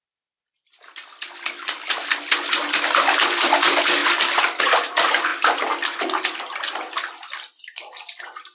A fish approaching with a fade in
Foleyd in my bathtub with some unfortunate echo